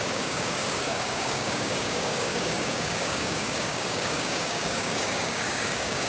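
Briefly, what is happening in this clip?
Waterfall running full, a loud, steady rush of falling water.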